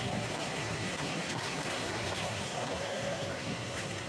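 Golf cart driving up a hill: a steady motor whine that sags slightly in pitch toward the end, over a low rumble from the tyres, with a few sharp rattling clicks along the way.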